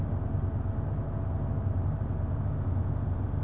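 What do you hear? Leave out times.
Beko front-loading washing machine spinning its drum steadily in the final minutes of its cycle: a deep, even hum with a faint motor whine and no pauses.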